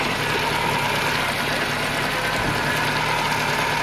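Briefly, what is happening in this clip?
Yamaha four-stroke outboard motor idling steadily, with its cooling-water stream splashing into the water beside the leg.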